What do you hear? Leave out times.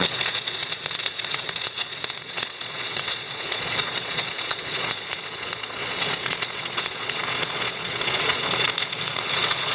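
Stick (shielded metal arc) welding with a 1/8-inch 6013 electrode at 180 amps on 3/16-inch steel. The arc crackles and sizzles steadily, like frying.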